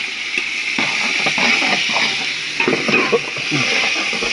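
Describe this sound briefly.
Shrimp sizzling in hot oil in a steel pot while being stirred, with frequent clinks and scrapes against the pot.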